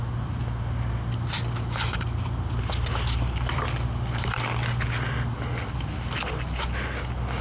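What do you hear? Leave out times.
Scattered scrapes and sharp clicks over a steady low hum.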